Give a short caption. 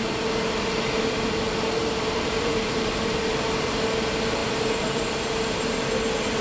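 Hydraulic wheel press running with a steady mechanical hum and one strong constant tone.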